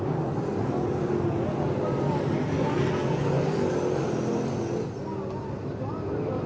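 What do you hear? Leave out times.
V8 dirt-track race sedans running hard around a clay oval, engines revving and easing as the cars pass. The engine note rises and falls continuously with several cars on track.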